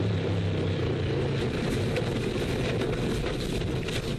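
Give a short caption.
On-board sound of a drag racing car's engine. It idles, revs up and holds high revs.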